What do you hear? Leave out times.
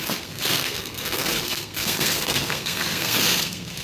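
Cloth rustling and crinkling in several short bursts as a folded cotton suit is handled and spread out.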